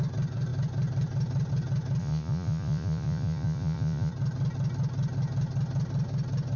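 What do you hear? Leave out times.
Nissan FD35 four-cylinder diesel engine, a freshly overhauled bare engine on a stand, idling steadily with a regular pulsing beat.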